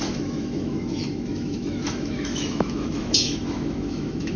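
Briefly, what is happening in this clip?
Lovebirds giving short, high-pitched chirps: a handful of scattered calls.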